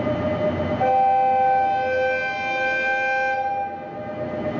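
A train's horn sounds one long blast of about two and a half seconds, starting about a second in. It is a departure signal from the Chichibu Railway SL train pulling out, over a steady hum from the train.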